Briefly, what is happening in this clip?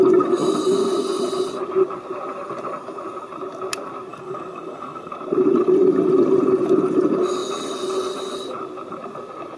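Scuba diver breathing through a regulator underwater.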